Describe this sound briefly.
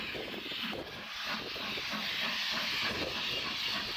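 Two NZGR Ja class 4-8-2 steam locomotives double-heading as they pull away with a train, their exhaust chuffs coming quickly and unevenly, over a steady hiss of steam.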